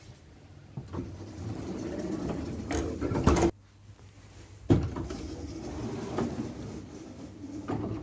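Electric passenger doors of a KVB K4000 light-rail tram closing, with the mechanism running for a couple of seconds and shutting with a knock about three and a half seconds in. About a second later they open again with a sudden start and run until a final knock near the end, over the tram's steady low hum.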